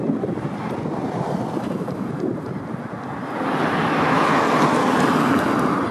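Wind rumbling on the microphone over steady street noise, growing louder about three and a half seconds in.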